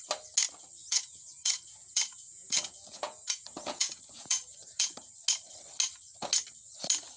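Repeated sharp metallic taps and knocks, about two a second and slightly uneven, from a hand tool working on a Peter single-cylinder diesel engine that is being dismantled.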